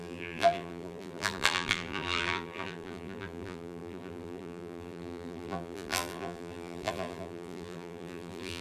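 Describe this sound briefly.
Tennis racquet being strung on a stringing machine: a string of sharp clicks and clacks from the machine's clamps and tensioner.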